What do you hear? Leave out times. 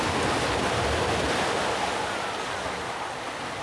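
Sea waves washing on a rocky shore.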